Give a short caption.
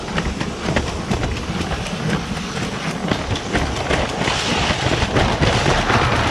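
Lego 12V toy train running on its track, heard close-up from on board: rapid clicking and rattling of the wheels over the rails with a running rumble.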